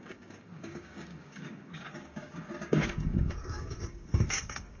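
Aluminium hand truck rattling on concrete as a cast-iron radiator section is tipped off it and set down, with scattered clatter and two loud metal knocks about three and four and a half seconds in, the second one ringing.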